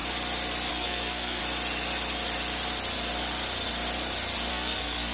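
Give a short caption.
Portable band sawmill running steadily during cedar log milling: the gasoline engine's drone with a thin, slightly wavering whining tone above it.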